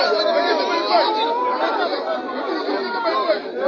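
Several people talking and calling out at once, their voices overlapping into a jumble with no single clear speaker; the recording sounds thin, with no low end.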